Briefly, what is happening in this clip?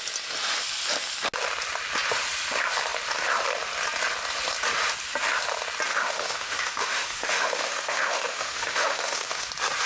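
River clams in their shells stir-frying in a hot pan with ginger and chilies: a steady dense sizzle and crackle, with the shells clicking and scraping against each other and the pan as a wooden spatula turns them.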